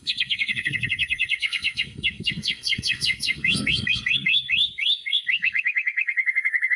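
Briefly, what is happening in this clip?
White-rumped shama (murai batu) giving loud kretekan rattling calls: fast series of repeated notes that slide down in pitch, broken by short pauses.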